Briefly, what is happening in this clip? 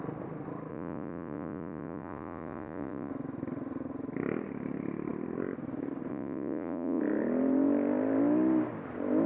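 Off-road motorcycle's single-cylinder four-stroke engine running under way along a dirt trail, the revs rising and falling as the throttle is worked.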